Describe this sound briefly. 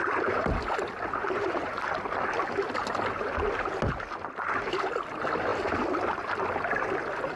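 Kayak being paddled: a steady wash of water splashing and sloshing around the hull.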